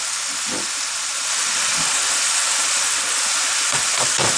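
Potato fries deep-frying in hot shortening: a steady sizzle. Two sharp clinks near the end.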